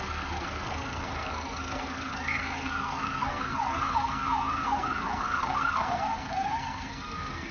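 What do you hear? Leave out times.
Emergency-vehicle siren on a fast yelp.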